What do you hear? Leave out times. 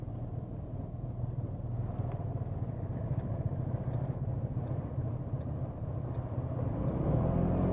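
Motor scooter engine idling at a stop.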